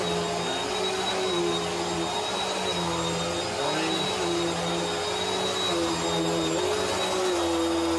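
Bissell PowerForce Helix upright vacuum cleaner running on carpet, pushed back and forth, with a steady high whine over the motor. Its lower tones sag and recover every second or two as the head is pushed, and the sound cuts off suddenly at the end.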